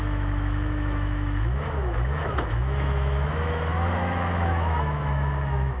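Gehl AL540 articulated wheel loader's engine working under load as it pushes dirt. Its pitch dips and recovers about one and a half seconds in, with a single clunk, then holds higher with a rising whine before dropping near the end.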